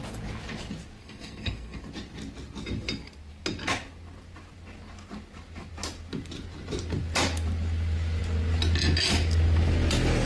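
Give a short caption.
Steel hex nuts, steel tubes and clamps being handled and set down on a steel work table: scattered metallic clinks and knocks.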